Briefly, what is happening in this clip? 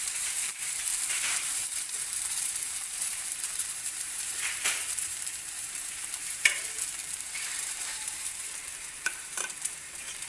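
Paratha and egg frying in oil on a flat griddle: a steady sizzle with scattered clicks of a utensil.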